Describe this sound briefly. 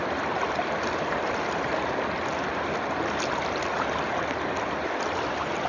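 Fast-flowing river water rushing over rocks, a steady wash of noise with small splashes.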